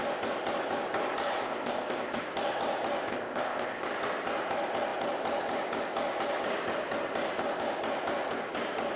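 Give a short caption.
Anyang 25 kg self-contained air power hammer running a rapid, steady series of blows, its ram striking a red-hot steel bar on the dies as the bar is drawn out.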